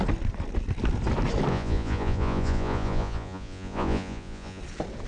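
Trek Remedy full-suspension mountain bike descending a rocky trail: tyres rolling over dirt and dry leaves, with irregular knocks and rattles from the bike over the bumps and a steady low rumble of wind on the microphone.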